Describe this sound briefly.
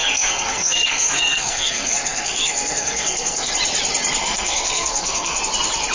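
Forest ambience full of wild birds singing and calling: many overlapping chirps, whistles and short trills.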